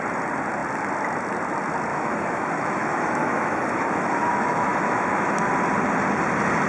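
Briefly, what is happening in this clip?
Steady rushing wind noise on the microphone, growing gradually louder, with a couple of faint clicks.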